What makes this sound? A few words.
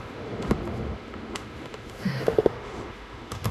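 kitchen utensils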